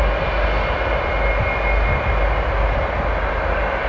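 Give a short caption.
Airbus A319 jet engines running at taxi power as the airliner taxis, a steady engine noise with a deep rumble and a high, even whine.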